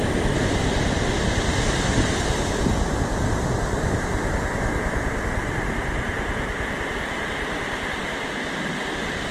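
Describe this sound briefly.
Ocean surf breaking and washing up a sandy beach: a steady roar of waves that swells a little now and then.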